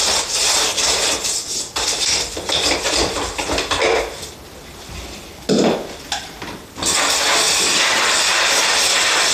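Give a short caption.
Clicks, knocks and rubbing as the panels and parts of a wall-mounted air-conditioner indoor unit are handled during cleaning, under its plastic cover.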